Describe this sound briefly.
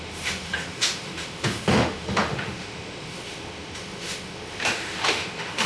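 Scattered clunks, knocks and rattles of tools and plastic cases being handled and set down.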